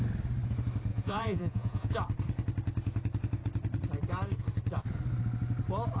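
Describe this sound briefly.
Polaris Sportsman ATV engine revved up and down again and again while the quad is stuck in snow.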